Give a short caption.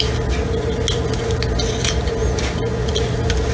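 A Flexcut detail knife slicing and prying small chips from a block of basswood: faint, scattered short cuts and scrapes. A steady low hum runs underneath.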